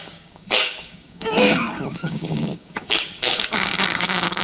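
Pomeranian giving four short, sharp, noisy huffs with its mouth open, two close together near the start and two close together past the three-second mark. A continuous noisy sound over a low hum follows from about three and a half seconds in.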